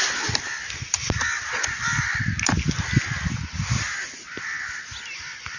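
Crows cawing repeatedly, with a few sharp clicks about half a second in and again near the middle.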